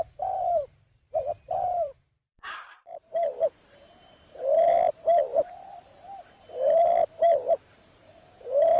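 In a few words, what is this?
birds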